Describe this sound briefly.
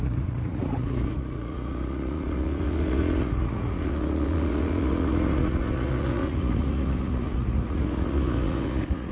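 Yamaha TT-R125 trail bike's single-cylinder four-stroke engine running under way.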